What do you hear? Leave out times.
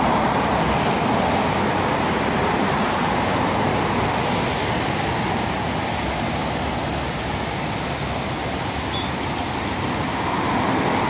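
Steady rush of passing road traffic, with cars swelling past now and then.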